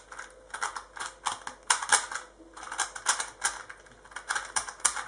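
Diansheng Galaxy Kilominx M, a magnetic kilominx (small megaminx-type puzzle), being turned by hand: quick, irregular plastic clicks and clacks, several a second, as its layers are twisted.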